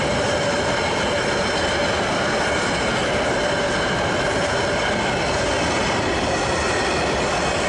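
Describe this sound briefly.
Freight train crossing a level crossing at close range.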